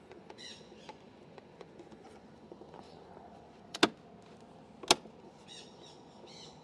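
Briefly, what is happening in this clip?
Small plastic clicks and taps as a replacement mirror puddle-light assembly is pushed and pried into a pickup's side-mirror housing with a plastic trim stick.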